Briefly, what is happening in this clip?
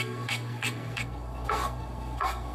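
A large kitchen knife slicing a king oyster mushroom on a wooden cutting board.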